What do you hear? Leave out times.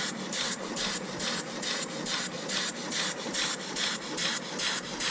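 Small German double-acting slide-valve steam engine running on wet, low-pressure steam from a wallpaper-stripper boiler.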